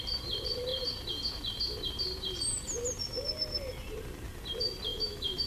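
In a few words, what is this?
bird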